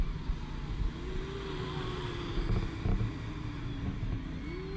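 Steady rushing noise of overhead foam generators blowing foam, with a jittery low rumble of air buffeting the microphone. A faint wavering tone comes and goes from about a second in and again near the end.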